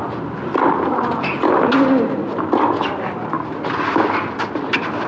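Tennis rally on a clay court: a sharp crack of racket on ball roughly once a second, with a few softer bounces between the hits, over a hushed crowd.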